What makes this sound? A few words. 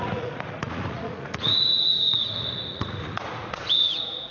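basketball game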